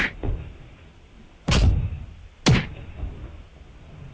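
A handful of sharp thuds and knocks, about four, the loudest a little under two seconds in. They come from a wooden stool being bumped as two cats swat and scuffle on and against it.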